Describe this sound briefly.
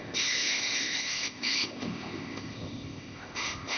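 Trenitalia regional train's coaches rolling past close by: a steady low rumble of wheels on rail.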